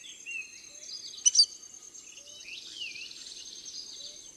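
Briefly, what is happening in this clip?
Tropical forest ambience: assorted birds chirping and calling.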